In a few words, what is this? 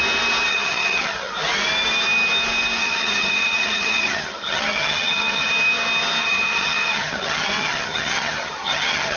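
leaf blower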